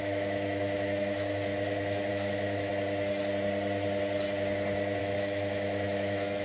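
Indesit Innex front-loading washing machine running a wash cycle as its drum tumbles a sudsy load: a steady, even hum with a faint high whine above it.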